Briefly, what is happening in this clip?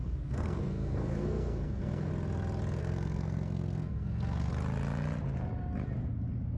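Several motorcycles pulling out and riding off. Their engines rumble steadily and rev, the pitch rising and falling several times.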